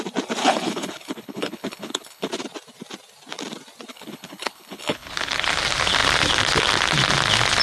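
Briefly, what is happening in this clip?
Burning JCB backhoe crackling and popping in irregular sharp clicks.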